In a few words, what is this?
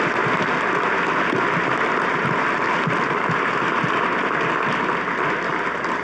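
applause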